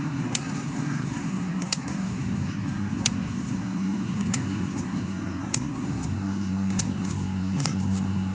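Scissors snipping off spent red hot poker flower stalks: about eight short sharp clicks, roughly one a second. Under them runs a steady low mechanical hum.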